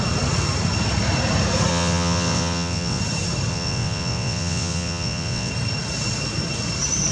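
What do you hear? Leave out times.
Steady low rumble and hiss with a constant high-pitched whine over it, unchanging throughout.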